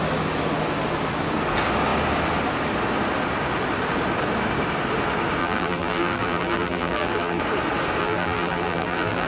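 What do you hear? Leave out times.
Steady city street traffic noise with people talking in the background.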